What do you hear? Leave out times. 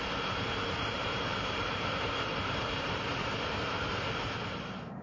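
A-10 Thunderbolt II's twin TF34 turbofan engines at takeoff power on the takeoff roll: a steady jet noise with a high whine, heard from the cockpit.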